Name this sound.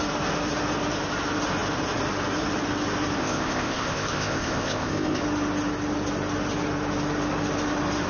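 engine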